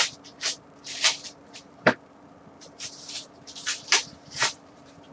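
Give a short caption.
Trading cards and pack wrappers being handled by gloved hands: irregular short rustles and crinkles of card stock and wrappers, over a faint steady hum.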